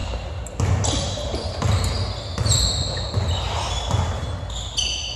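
Basketball being dribbled on a hardwood gym floor, bouncing steadily, with short high squeaks over it.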